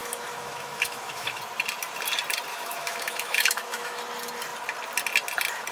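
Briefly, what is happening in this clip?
Hand tools working on a small engine: irregular metallic clicks, taps and clinks as a wrench and socket are fitted to bolts and knock against metal parts, with a faint steady hum underneath.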